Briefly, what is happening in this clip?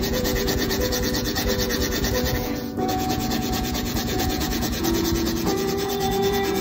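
A brown colored pencil shading on paper: a steady, scratchy rubbing of the pencil lead across the sheet in quick strokes.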